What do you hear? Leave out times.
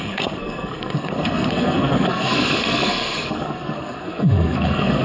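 Scuba diver breathing through a regulator, heard underwater.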